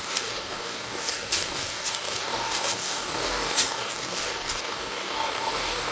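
Jeep Renegade Trailhawk's 2.0-litre diesel engine running at low revs as the SUV crawls slowly through an off-road trench, with scattered sharp crackles.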